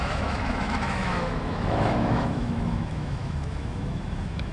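Car engine and tyres as a red coupe drives slowly past close by, over a steady low rumble of other cars running. The sound swells and then fades about two seconds in.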